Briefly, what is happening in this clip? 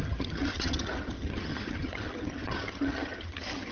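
Mountain bike ridden over a rough trail: rattling with irregular sharp clicks and knocks over a low rumble.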